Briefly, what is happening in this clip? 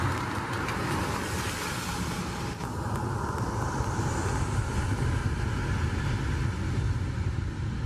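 Jet engines of a Boeing 737 running on the runway and spooling up, the noise growing steadily louder. Spray from the wet runway hisses as it rolls.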